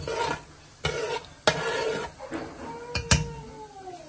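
A spatula scraping and knocking against the inside of a large metal pot while stirring panch phoron seeds in hot oil, in several short strokes. A little past three seconds comes a sharper knock, followed by a ringing tone that falls in pitch.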